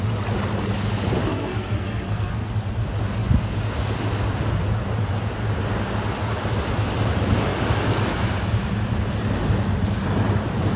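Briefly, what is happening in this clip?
Small waves washing onto a sand-and-shell beach, a steady rushing wash that swells and eases, with wind on the microphone. A steady low hum runs underneath.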